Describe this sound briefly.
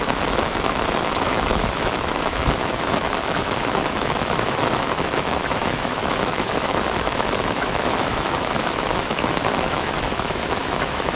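Steady rain falling, a dense, even patter of drops that holds at the same level throughout.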